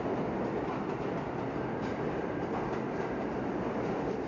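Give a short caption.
New York City subway train of stainless-steel cars pulling out of an underground station.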